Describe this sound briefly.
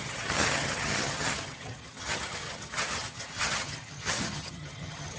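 Tissue paper crinkling and rustling in irregular soft strokes as kittens move about in a pit filled with loose tissue paper.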